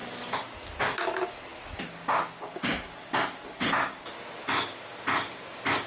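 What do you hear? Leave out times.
Long-handled cable-lug crimping tool being pumped to crimp a lug onto a heavy battery cable.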